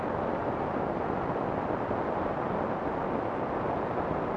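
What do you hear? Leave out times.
Steady soft white noise.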